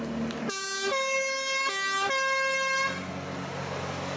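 Two-tone emergency horn sounding a low note and a high note in turn, twice over, for about two and a half seconds, starting under a second in. Beneath it and after it, the forklift's engine runs with a steady hum.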